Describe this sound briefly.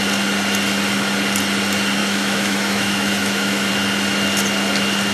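A steady whirring motor hum with an even hiss, like a fan running, over a few faint taps of a wooden spoon stirring in a pot.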